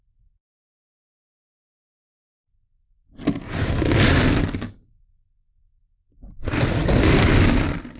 Sound effects > Natural elements and explosions
rock impact shake texture sound 01032026
sound recording of reese's pieces explosive texture sounds.
avatar, rock